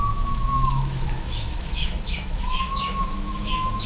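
Chicken frying in a large pot of hot oil, with a steady sizzle. Over it a person whistles a slow, wavering note, and small birds chirp several times in the second half.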